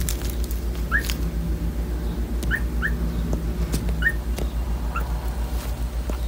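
Toy poodle puppy whimpering faintly in its sleep: five or so short, high, rising squeaks spread over several seconds.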